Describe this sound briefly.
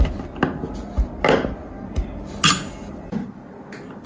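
Screw being driven by hand through a steel angle bracket into a wooden board: scattered clicks and light metallic knocks from the screwdriver and bracket.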